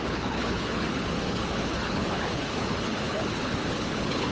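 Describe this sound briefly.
Steady rush of floodwater.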